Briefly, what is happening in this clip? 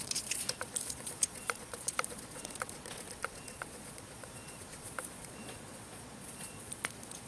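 Metal link bracelet of an Invicta Pro Diver 8929OB wristwatch clinking and jingling as it is handled and turned over, in scattered light clicks with busier flurries now and then.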